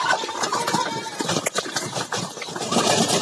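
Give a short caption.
Muscovy ducks bathing in a bucket of water: faint splashing and dabbling.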